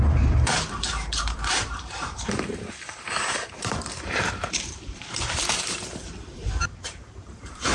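Shovel digging into soil: scattered crunches and scrapes as the blade cuts in and lifts earth. A low hum stops with a sharp knock about half a second in.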